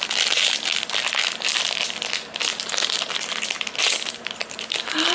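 A foil blind-bag wrapper around a Sonny Angel figure crinkling and crackling as it is pulled and torn open by hand. The crackles come in a quick, uneven run, with one sharper crackle about three and a half seconds in.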